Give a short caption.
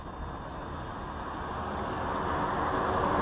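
A vehicle driving past.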